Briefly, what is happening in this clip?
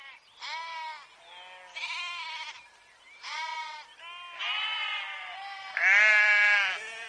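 Sheep bleating.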